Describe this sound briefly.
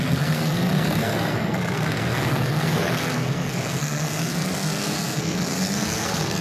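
Compact demolition derby cars' engines revving hard in repeated surges.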